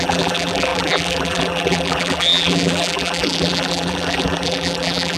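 Wind and choppy sea water splashing around a boat, a steady rushing noise, with a short knock about half a second in and a brief high chirp near the middle.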